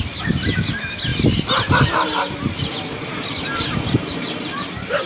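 Birds calling from the ground below: many short chirps, with a few louder, lower honking calls.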